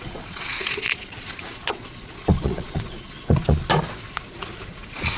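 Red plastic hand-held citrus squeezer being worked over a ceramic bowl: plastic clicks and knocks as the press is opened, loaded with a small citrus fruit and squeezed, with several heavier dull thumps about two and three seconds in. Juice splashes into the bowl as it is pressed.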